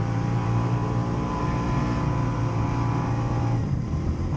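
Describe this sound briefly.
Side-by-side UTV engine running hard on a dirt track, its pitch climbing with throttle and dropping back several times as the driver lifts off.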